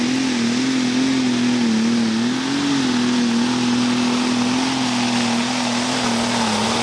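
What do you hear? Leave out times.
Light Pro Stock pulling tractor's turbocharged diesel engine running flat out under load.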